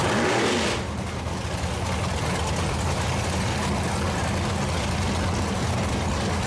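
Chevy II Nova drag car's engine given one quick blip of the throttle in the first second, its pitch sweeping up and falling back. It then settles to a steady, low, rumbling idle as the car rolls slowly forward.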